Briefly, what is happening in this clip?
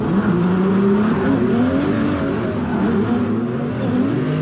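Car engine revving up and down over and over as it is driven hard in a drift, with tyres skidding.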